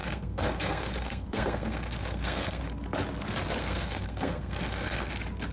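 Plastic poly mailer shipping bags crinkling and rustling as they are handled and held up, with a sharp crackle every second or so.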